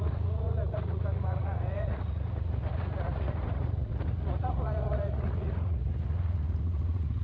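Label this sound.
motorcycle engine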